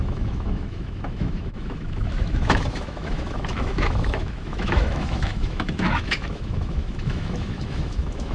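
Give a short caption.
Steady low rumble of wind and water around a small fishing boat, with scattered knocks and clunks as a string of lobster pots is hauled up over the side and handled on deck.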